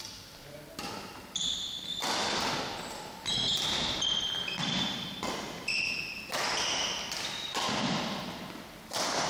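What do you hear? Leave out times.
A badminton rally: a quick run of sharp racket strikes on the shuttlecock that ring on in the large sports hall, with short high squeaks of court shoes on the floor between them.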